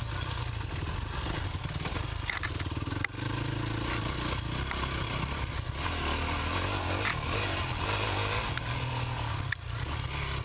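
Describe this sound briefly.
Yamaha dirt bike engine running steadily under throttle on a trail ride. The engine sound drops briefly a few times.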